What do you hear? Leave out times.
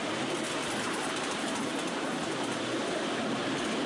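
Miniature railway train running steadily along its track, heard from aboard the passenger cars: continuous wheel-on-rail running noise with occasional faint clicks.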